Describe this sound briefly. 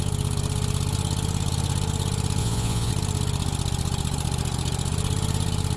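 Vermeer CTX50 mini skid steer's engine running steadily just after starting, with a wavering tone over it as the bucket is moved.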